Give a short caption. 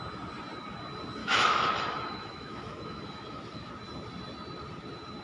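Steady drone of port cargo-handling machinery, with a steady whine running through it, as a crane lowers a hanging shipping container.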